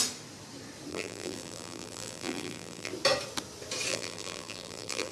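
Metal kitchenware clinking and knocking against pots and dishes, several separate sharp clinks spread over a few seconds.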